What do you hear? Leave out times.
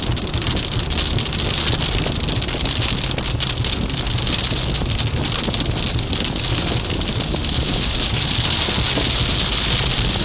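Car driving on a wet highway in heavy rain, heard from inside the cabin: a steady low rumble of tyres and engine under a hiss of rain and road spray, with scattered ticks of raindrops on the windshield.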